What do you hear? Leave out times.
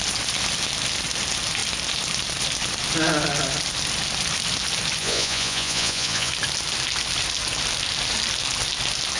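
Heavy rain pouring onto concrete and puddles, a steady hiss.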